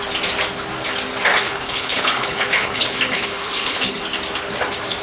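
Hot oil bubbling and crackling steadily in an electric deep fryer with a batch of spring rolls frying, over a steady low hum.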